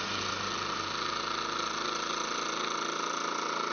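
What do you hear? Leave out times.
Twin-cylinder two-stroke DLE 111 boxer gasoline engine of a large RC model plane, with a Krumscheid exhaust, running steadily at low speed on the ground.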